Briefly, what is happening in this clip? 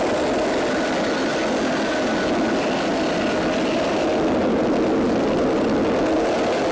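Home-built turbocharger gas turbine running on propane: a loud, steady rushing roar of combustion and airflow.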